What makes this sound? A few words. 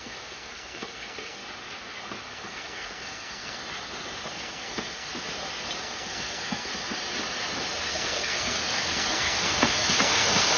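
steam train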